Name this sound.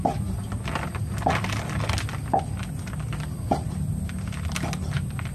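cleaver chopping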